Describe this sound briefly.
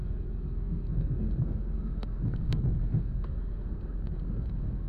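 Steady rumble of a passenger train running, heard from inside the carriage.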